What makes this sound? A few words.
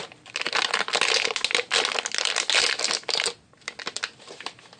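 plastic bag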